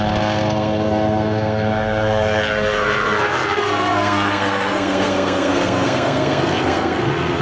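Hughes MD 500 light helicopter making a low pass: loud steady rotor and turbine sound whose pitch drops about two and a half seconds in as it goes by and moves away.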